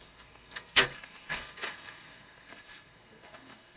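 A front door's latch clicking sharply about a second in, followed by two softer knocks from the door as it moves.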